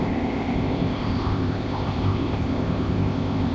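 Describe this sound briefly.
MTR A-train running at speed, heard from inside the passenger car: a steady rumble of wheels on the track.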